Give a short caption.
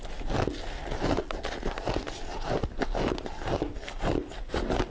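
A person chewing big mouthfuls of soft crushed ice close to the microphone: a fast, even run of crunching chews.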